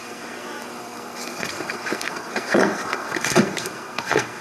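Handling noise: a quiet first second and a half, then a string of sharp knocks and clicks with brief rattles as things are moved about.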